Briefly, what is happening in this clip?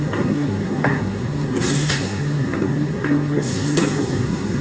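A spatula knocking and scraping in a stainless steel frying pan as minced beef is stirred.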